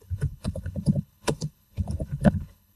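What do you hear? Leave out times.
Typing on a computer keyboard.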